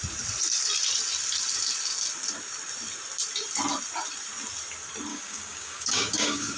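Chakli deep-frying in hot oil in a steel kadai, a steady sizzle. A wire spider skimmer knocks and scrapes against the pan a few times, loudest about two-thirds of the way through.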